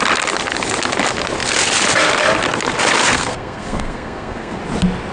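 Plastic snack packaging crinkling as it is handled for about three and a half seconds, then falling quiet, with one soft knock near the end.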